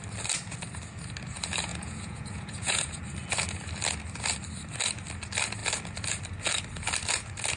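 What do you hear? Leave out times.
Stickerless plastic 3x3 Rubik's-type cube being turned by hand.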